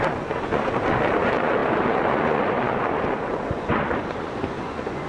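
Fireworks going off: a sharp bang about a third of half a second in, then a dense, continuous din of many overlapping bursts, with another loud burst about three and a half seconds in.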